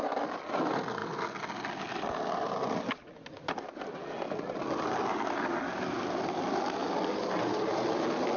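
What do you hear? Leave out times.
Skateboard wheels rolling over rough asphalt in a steady rumble, in three long stretches. Between them come a few sharp clacks of the board.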